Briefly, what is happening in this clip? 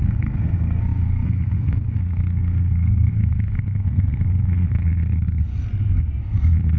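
Motorcycle engine running steadily at cruising speed, heard from on the bike with wind rush.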